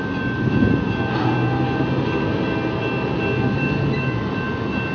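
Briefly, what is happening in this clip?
Freight train tank cars rolling past over the crossing and around a curve: a steady rumble of steel wheels on rail with a few sharp clicks from rail joints, under steady high-pitched ringing tones.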